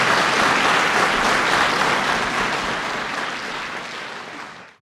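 Audience applauding, fading away over the last couple of seconds and stopping about five seconds in.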